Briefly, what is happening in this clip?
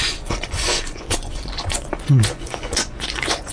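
Close-miked biting, crunching and chewing of sauce-coated Korean seasoned fried chicken (yangnyeom chicken), with many sharp crunchy clicks throughout.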